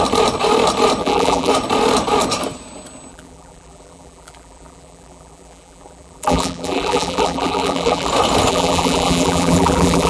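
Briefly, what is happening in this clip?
Cold diesel twin motorcycle engine cranked by an electric starter that the owner suspects is weak.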